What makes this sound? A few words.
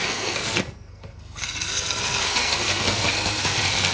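power drill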